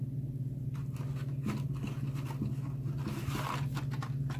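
Rustling, scraping and light clicks of carded plastic blister packs and cardboard as a stack of Hot Wheels cards is pulled out of a cardboard shipping case, busiest toward the end, over a steady low hum.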